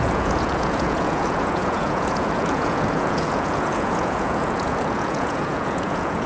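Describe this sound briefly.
Steady noise of a fishing boat on the water, a continuous even wash and hum with no change in level, with a few faint ticks.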